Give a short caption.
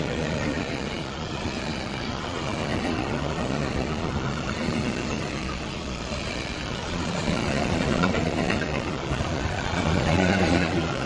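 Electric freight train passing close by.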